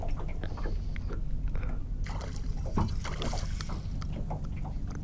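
Small fishing boat on the water: a steady low hum with scattered knocks and splashing noises.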